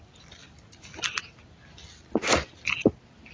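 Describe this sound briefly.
A cat chewing cooked chicken on the bone, with irregular sharp crunches and clicks.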